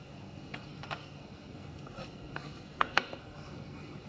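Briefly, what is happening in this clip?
Kitchen knife clicking on a wooden chopping board while slicing chillies: scattered sharp taps.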